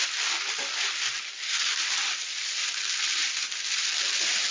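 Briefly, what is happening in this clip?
Honeycomb kraft-paper packing and thin white wrapping crinkling and rustling as hands pull it apart to unwrap items.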